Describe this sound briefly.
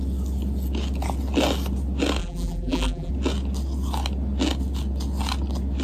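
Close-miked mouth chewing charcoal paste.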